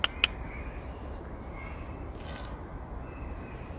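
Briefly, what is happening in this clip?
Crows cawing faintly.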